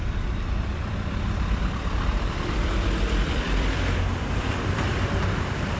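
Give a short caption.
Street traffic.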